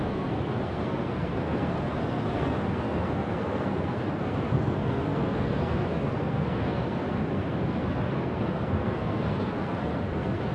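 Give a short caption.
Rough winter surf of the Sea of Japan breaking and washing over a rocky shore.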